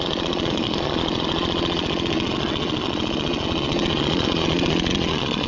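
Two-stroke chainsaw running at a steady speed, with no revving or cutting.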